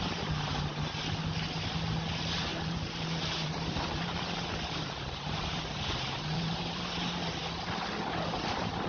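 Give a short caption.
A boat engine running at steady cruising speed, its hum wavering a little in pitch as the boat rides the waves. Under it, wind buffets the microphone and water rushes and splashes against the hull.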